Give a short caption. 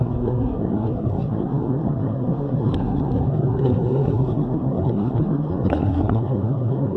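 Steady engine and road noise inside a moving car's cabin, with a continuous low hum.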